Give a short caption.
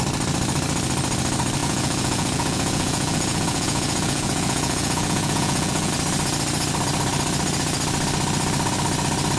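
Pneumatic jackhammer (concrete breaker), run on air from a tractor-driven compressor, hammering continuously into a concrete slab.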